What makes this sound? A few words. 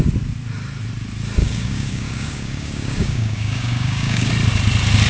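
dirt bike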